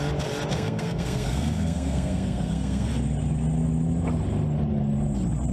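Several compact demolition derby cars' engines revving, their pitch rising and falling as they drive and push against each other, with a few sharp knocks in the first second.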